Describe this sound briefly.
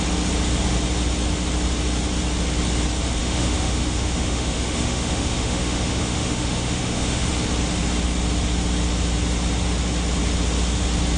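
Engine and propeller of a light aircraft in flight, droning steadily as heard inside the cockpit.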